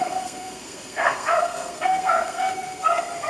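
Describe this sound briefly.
Rabbit hounds baying in a near-continuous string of barks, broken by a few short pauses, as they run a rabbit's scent trail.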